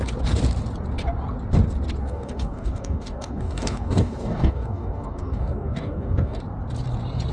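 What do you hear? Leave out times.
Handling noises from a large cardboard box being unloaded from the back of a car and carried off.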